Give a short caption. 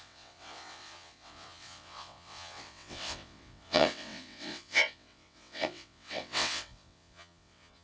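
Irregular clinks, clacks and knocks of hands handling parts in a truck's engine bay as a rag and a plastic funnel are set into the engine's oil filler opening.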